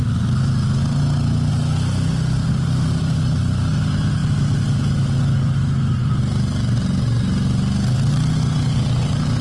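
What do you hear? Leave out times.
Can-Am ATV engine heard from on board, running steadily under way, its pitch rising and falling a little with the throttle.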